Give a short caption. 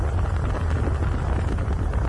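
Steady low rumble of a moving car, with wind buffeting the microphone.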